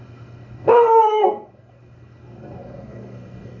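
A dog gives one long bark about a second in, a single drawn-out call that falls slightly in pitch.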